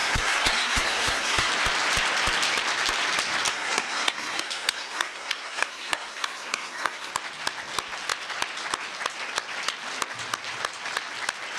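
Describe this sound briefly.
Large audience applauding loudly.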